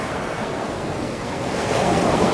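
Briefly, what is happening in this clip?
Surf washing onto a sandy beach, with wind.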